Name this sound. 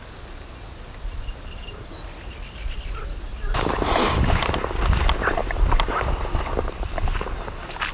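rustling reeds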